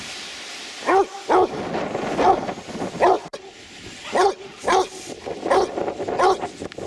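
Basset hound barking while it digs in sand: about nine short barks, unevenly spaced, with gaps of about half a second to a second between them.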